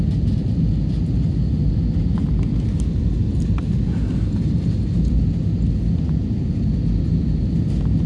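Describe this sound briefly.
Airliner cabin noise from a window seat: the steady low rumble of the jet engines and airflow as the plane climbs away in a go-around.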